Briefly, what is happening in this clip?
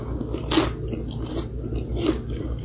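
Close-up eating sounds: curly fries bitten and chewed, many small crisp crunches and wet chewing.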